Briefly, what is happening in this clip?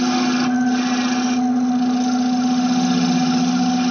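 Burt wood lathe running with a steady motor hum, while a hand drill with a cutting bit bores into the neck of the spinning wooden vase.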